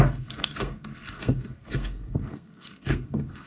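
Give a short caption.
Hands kneading and stretching glossy clear slime: irregular sticky pops and crackles.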